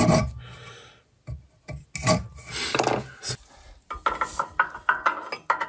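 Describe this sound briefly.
Steel hand file sharpening a Lumag HC10 woodchipper blade clamped in a bench vise: rapid, steady rasping strokes of metal on metal.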